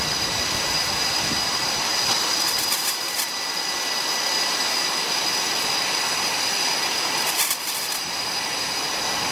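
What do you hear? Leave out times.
Jet aircraft engines running on a carrier flight deck.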